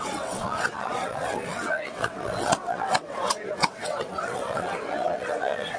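Fish-market stall: voices of people talking over each other, with four sharp knocks close together near the middle from a blade chopping through fish.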